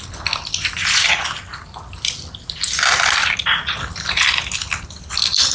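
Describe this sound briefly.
Sulcata tortoises biting and chewing fresh vegetables and watermelon: a run of irregular wet crunches with short gaps between.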